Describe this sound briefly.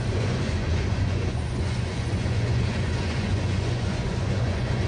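Loaded coal hopper cars of a freight train rolling past: a steady, loud rumble of steel wheels on rail.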